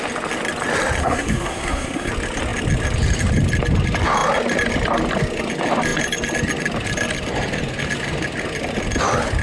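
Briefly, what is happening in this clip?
Mountain bike rolling down a dry dirt singletrack: tyres on the dirt and the bike rattling over bumps with scattered knocks, over a steady low rumble of wind on the microphone.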